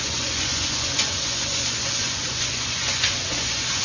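Chopped onion and garlic sizzling steadily in hot olive oil in a frying pan as they brown and soften, with two light clicks about two seconds apart.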